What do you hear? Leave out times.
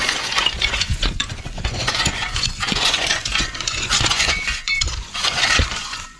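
Picks and shovels digging into dry, stony ground: repeated, irregular clinks of steel striking rock and scrapes of shovel blades through gravel and loose earth.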